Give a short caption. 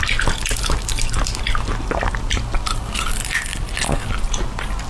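Boiled crayfish shells cracked and peeled apart by hand, with biting and chewing of the meat: irregular sharp cracks and crunches that come in clusters.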